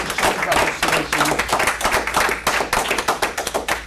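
A group of people applauding: many hand claps close together, kept up steadily.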